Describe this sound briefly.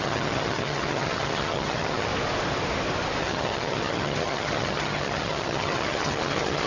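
Steady rain falling on hard surfaces, an even hiss that holds without breaks.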